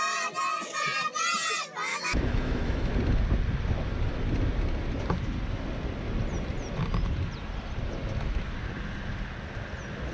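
A roomful of children singing together for about three seconds, then cut off abruptly by loud wind buffeting the microphone, a dense low rumble.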